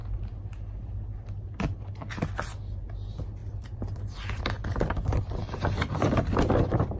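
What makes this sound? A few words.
plastic wrap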